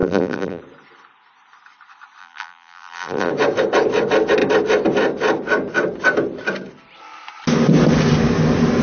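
Rapid mechanical clicking, about a dozen clicks a second, in two runs with a pause between. About seven and a half seconds in, a motor starts running with a steady hum, with one loud thump just after it starts.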